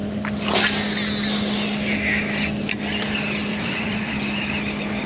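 A baitcasting reel in use during a cast and retrieve: a whirring rush as line runs off the spool, a sharp click about three seconds in, then the reel being cranked. A steady low hum runs underneath.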